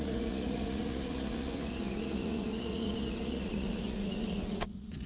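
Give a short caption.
Sport motorcycle engine running at a steady cruising note, heard from the rider's own bike.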